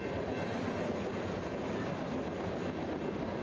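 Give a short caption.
Coal train's open-top cars rolling steadily past, a continuous rumble and clatter of steel wheels on rail, with faint steady high-pitched tones over it.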